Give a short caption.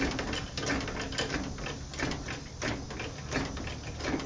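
Hydraulic floor jack being pumped by its handle, a run of metallic clicks and creaks with each stroke as it lifts a riding mower.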